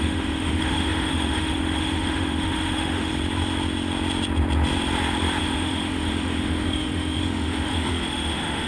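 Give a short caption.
Polaris off-road vehicle's engine running steadily while driving over a bumpy dirt trail, with a few knocks.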